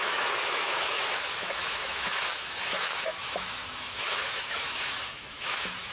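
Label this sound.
sizzling pan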